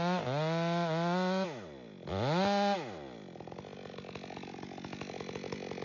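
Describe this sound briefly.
Two-stroke chainsaw cutting the face notch into a tree trunk at full throttle, its engine note holding steady under load.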